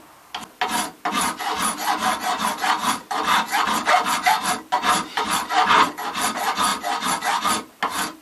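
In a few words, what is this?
hand file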